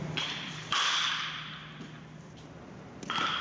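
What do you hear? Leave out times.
Baseball bat hitting pitched balls during batting practice in a large indoor hall.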